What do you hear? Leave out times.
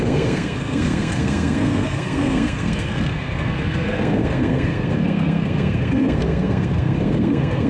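KTM 300 XC two-stroke dirt bike engine under the rider, revving up and down continually as the throttle is worked along a tight, rutted woods trail.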